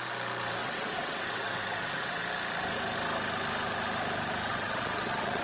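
Hyper Tough cordless reciprocating saw with a wood blade cutting through a 2x4, running steadily under load. The motor's pitch shifts slightly about a half and two and a half seconds in as the blade works through the wood.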